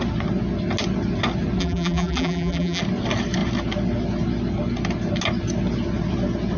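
Sharp scissors snipping blue Press-n-Peel transfer paper in a handful of short, irregular cuts, trimming it close to the image, over a steady low hum.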